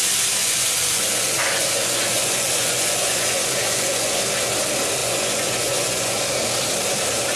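Mahi mahi steaks sizzling in hot oil in a wok, over the steady rush of a gas wok burner running at full flame.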